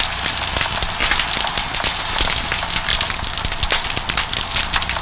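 Pistol shrimp snapping: a dense, irregular crackle of many sharp clicks over a steady hiss.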